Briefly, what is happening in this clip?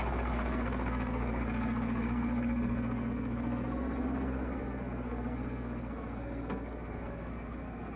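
Compact tractor engine running at a steady speed while towing a kinetic log splitter.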